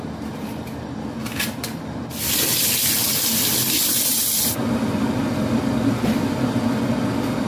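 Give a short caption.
Kitchen cooking sounds: a few sharp knife clicks.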